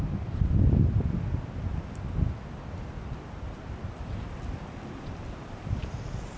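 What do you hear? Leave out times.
Wind buffeting the camera microphone in three gusts of low rumble, over a steady outdoor hiss of breeze through the trees.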